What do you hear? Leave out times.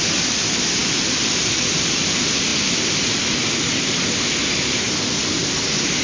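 Fountain-type floating pump aerator running, its spray of water falling back and splashing in a steady, loud rush.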